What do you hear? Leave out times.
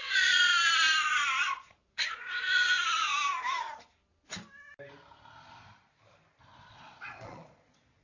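Dogs barking and yelping.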